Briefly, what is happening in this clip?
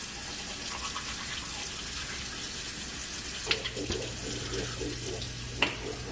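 Bathroom sink tap running steadily into the basin while teeth are brushed.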